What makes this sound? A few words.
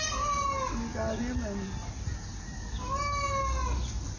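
peacock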